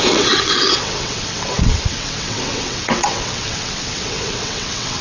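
A measuring cup scooping granulated sugar from a glass jar: a soft grainy scrape at the start, a dull thump about two seconds in, then two quick sharp clicks just after three seconds.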